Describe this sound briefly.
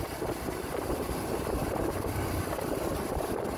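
Vehicle on the move, its engine and road noise running steadily with some wind on the microphone.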